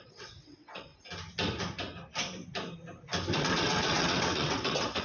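Stainless-steel gate's latch and bolt being worked open, with the gate rattling on its fittings. It starts as scattered metallic clicks and knocks and builds to a loud continuous rattle about three seconds in, then tapers off.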